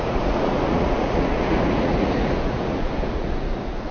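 Ocean surf breaking and washing up the beach, swelling in the middle and easing near the end, with wind on the microphone.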